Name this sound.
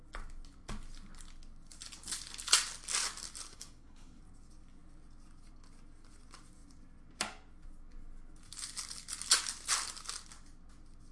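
card pack wrapper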